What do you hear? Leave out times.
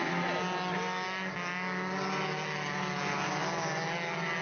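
Several mini stock race cars' engines running at high revs as the pack passes, their pitches rising and falling as cars go by and the drivers work the throttle.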